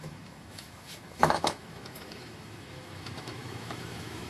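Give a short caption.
Short, loud metallic clattering bursts as a tool works the centre nut of a motorcycle's exposed clutch assembly: three in quick succession.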